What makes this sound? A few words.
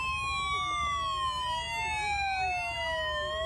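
police siren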